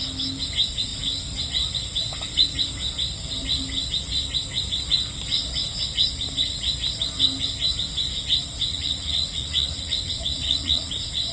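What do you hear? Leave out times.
A night insect chorus of crickets and similar insects: rapid, dense chirping over a steady high whine.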